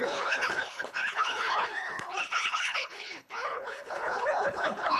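A group of people laughing loudly together, several voices overlapping with a little talk mixed in. It starts abruptly just after the start and dips briefly about three and a half seconds in.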